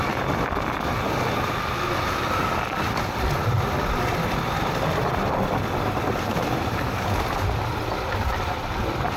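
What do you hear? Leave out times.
Street traffic.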